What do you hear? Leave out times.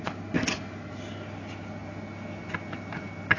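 Light handling noise: a few scattered clicks and taps as a small aluminium-cased switch-mode power supply module is moved about on a desk, over a faint steady hum.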